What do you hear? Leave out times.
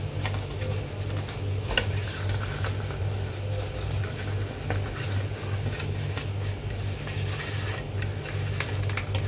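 Banana leaves crinkling and rustling in short, soft scrapes and taps as they are folded around a sticky cassava filling, over a steady low hum that runs throughout.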